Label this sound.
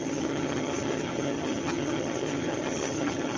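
paintbrush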